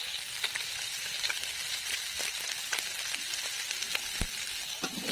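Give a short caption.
Small fish frying in oil with onions and chillies in an aluminium kadai, sizzling steadily while a metal spatula scrapes and stirs against the pan.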